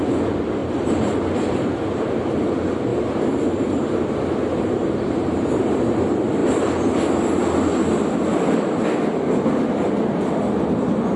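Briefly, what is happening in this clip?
Interior of a moving Soviet-built type E metro car: a loud steady rumble of wheels on rail and car body, with a thin high squeal that comes and goes.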